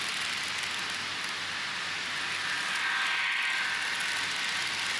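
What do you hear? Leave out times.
HO scale model train cars rolling past on sectional track with plastic roadbed, making a steady hiss and rumble of small wheels on rail.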